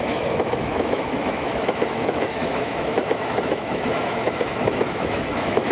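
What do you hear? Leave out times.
JR Kyushu 787 series electric limited express train running through a station without stopping.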